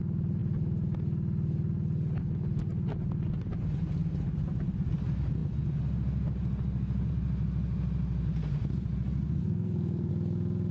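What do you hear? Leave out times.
A motorcycle trike's engine running steadily under way, heard from the pillion seat.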